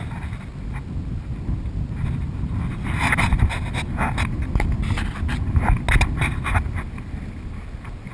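Low wind rumble on the microphone, with rustling and a run of sharp clicks and knocks from about two and a half to six and a half seconds in, the loudest about halfway.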